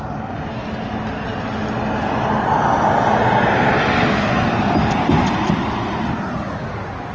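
A road vehicle passing by: its engine and tyre noise swells to a peak about halfway through, then fades away.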